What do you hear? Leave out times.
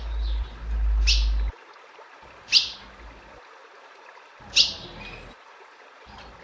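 Female ultramarine grosbeak (azulão) calling.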